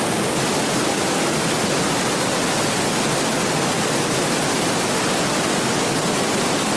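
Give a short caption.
Large waterfall pouring into a rock grotto: a loud, steady rush of falling water.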